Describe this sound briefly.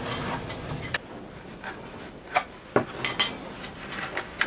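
Hand-weaving of a bamboo winnowing basket (ajiro-mi): scattered sharp clicks and light clinks of a metal hand tool, with bamboo strips rustling and clicking as they are worked through the weave.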